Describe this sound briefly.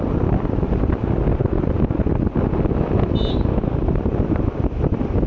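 Steady wind buffeting the microphone of a moving rider, a loud low rushing rumble mixed with road and engine noise.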